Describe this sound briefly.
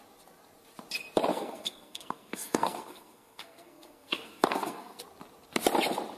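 Tennis rally on a hard court.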